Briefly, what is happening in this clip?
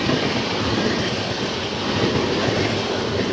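Passenger coaches of an express train rushing past at speed, wheels clattering over the rail joints in a continuous loud rumble.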